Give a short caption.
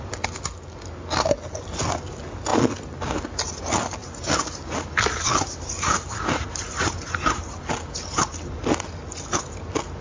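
Close-miked biting and chewing of frost-covered ice cubes.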